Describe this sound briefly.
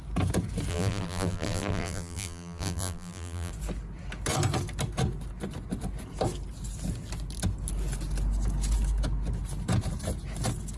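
Shift cables being pushed and worked through their metal bracket and the engine-bay surroundings by gloved hands: scattered clicks, knocks and rubbing.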